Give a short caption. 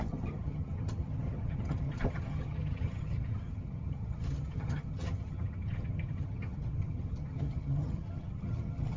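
Cabin noise of a double-decker coach on the move: a steady low engine and road rumble, with scattered light knocks and rattles from the cabin.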